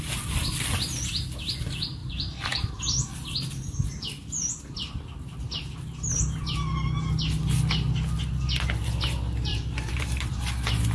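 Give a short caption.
Small birds chirping in short repeated calls over scattered rustling and scuffing in dry straw, as two puppies tussle and chew a rubber sandal.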